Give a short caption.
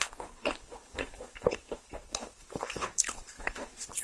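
A person biting and chewing biscuit choux: crisp crunches as the cookie-crusted choux shell breaks, with softer wet chewing of the cream filling between the crunches.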